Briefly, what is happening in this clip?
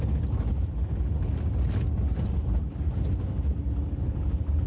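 Car cabin noise while driving a rough unpaved mountain road: a loud, steady low rumble of engine and tyres on gravel, with repeated knocks and jolts as the car hits bumps and stones.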